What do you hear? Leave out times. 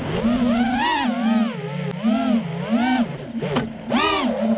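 FPV racing quadcopter's brushless motors and propellers whining, the pitch swooping up and down again and again as the throttle is worked through dives and turns.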